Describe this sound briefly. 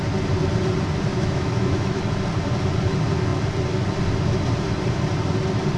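Steady hum of a kitchen exhaust fan running, with a few faint steady tones in it. Just after it begins, one light tap of a wooden spatula against the glass serving bowl.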